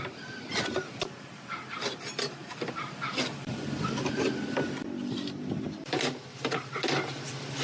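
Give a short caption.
Light handling sounds of a steel ruler and pencil on wooden boards: scattered taps, clicks and rubbing.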